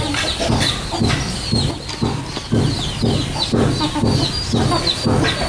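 Domestic chickens clucking and chirping, with a sharp knock about twice a second from an unseen source that is the loudest sound throughout.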